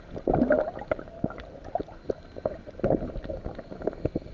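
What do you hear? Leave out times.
Underwater sound picked up by a submerged camera: muffled water wash with irregular gurgles and sharp knocks and clicks, some of them loud, as swimmers move through the water around it.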